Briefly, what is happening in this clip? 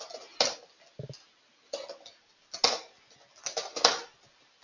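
Typing on a computer keyboard: irregular bursts of keystrokes with short pauses between them.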